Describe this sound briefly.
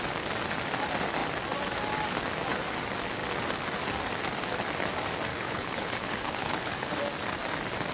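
Steady rushing hiss of water.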